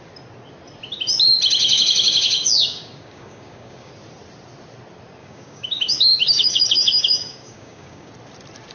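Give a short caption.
European goldfinch singing.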